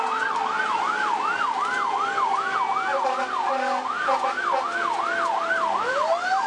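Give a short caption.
Fire engine's siren on a fast yelp, heard from inside the cab.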